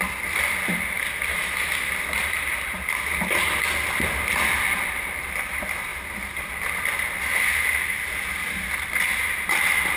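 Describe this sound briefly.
Ice hockey play: skates scraping and carving the ice.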